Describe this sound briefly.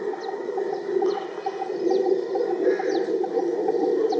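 Insects buzzing as a steady low drone around a flowering citrus tree.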